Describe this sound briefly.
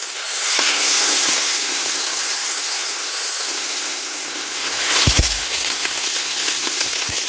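Chicken cutlets sizzling in hot oil in a frying pan.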